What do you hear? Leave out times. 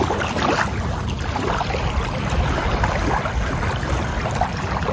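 Small waves lapping and splashing at a lake's edge.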